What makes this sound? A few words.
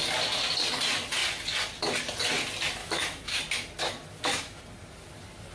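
wok spatula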